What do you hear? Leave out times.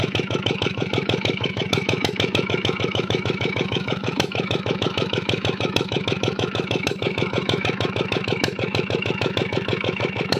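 Small air-cooled petrol engine, freshly repaired, running steadily with a rapid even firing beat.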